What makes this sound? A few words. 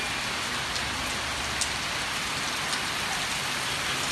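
rain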